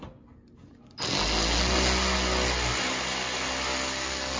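Quarter-inch cordless electric ratchet running for about three and a half seconds, starting about a second in, as it drives in the bolt that clamps the new blade engagement cable to its bracket. It runs as one steady whine, then cuts off.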